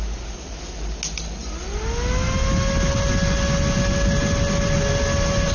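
AVC B6015R07MY 60 mm hydraulic-bearing fan from a Sony PS2, rated 7 V and run here at 12 V. A click comes a little under one and a half seconds in; then the motor whine rises quickly and levels off into a steady high tone over a low rush of air as the fan spins up to full speed.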